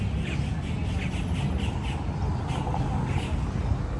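Birds giving short, repeated calls, several in quick succession, over a steady low rumble of street noise.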